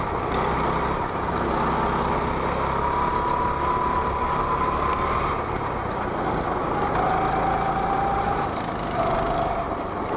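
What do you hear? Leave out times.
A go-kart's small engine running hard as the kart laps the track, its pitch climbing and dropping again several times as the driver accelerates and lifts off.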